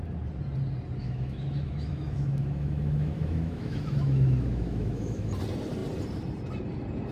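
A low, steady engine hum in the background that swells and then stops about halfway, with a few faint bird chirps and a sharp click near the end.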